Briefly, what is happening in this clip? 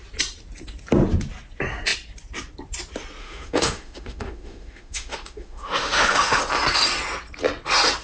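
Close-miked mukbang eating sounds: wet chewing, slurping and tongue-licking of a plate, made up of many small clicks and smacks.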